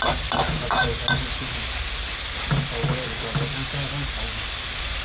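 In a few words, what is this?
wok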